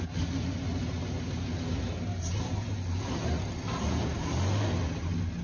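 Classic car's engine idling with a very low rumble, swelling briefly about four and a half seconds in.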